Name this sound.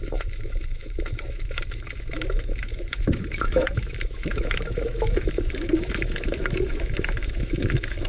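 water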